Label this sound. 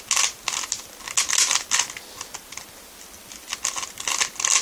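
Rubik's cube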